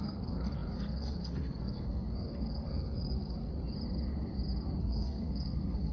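Crickets chirping: a steady, evenly repeating high-pitched chirp over a low, steady rumble.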